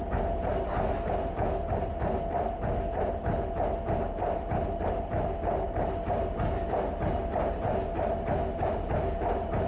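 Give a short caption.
Treadmill motor and belt running with a steady whine.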